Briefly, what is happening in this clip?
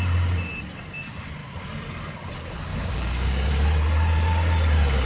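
Mitsubishi motor grader's diesel engine running hard as the machine works across loose fill.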